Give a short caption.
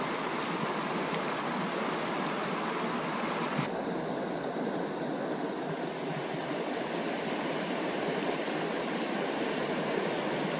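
Steady rush of flowing river water, an even noise with no distinct events.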